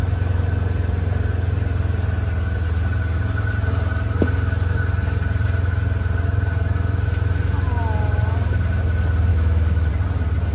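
Engine of a side-by-side utility vehicle running steadily at low speed: a deep, even drone with a faint steady whine above it.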